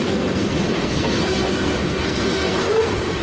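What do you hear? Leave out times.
Freight train tank cars rolling past on steel wheels: a steady, loud rumble with clicking as the wheels cross rail joints.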